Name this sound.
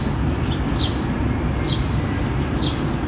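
bird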